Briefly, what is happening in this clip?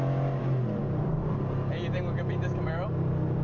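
Air-cooled 3.6-litre flat-six of a Porsche 964 Carrera 2 with a lightweight flywheel, heard from inside the cabin as it accelerates hard, climbing in pitch and dropping back at gear changes of its five-speed manual.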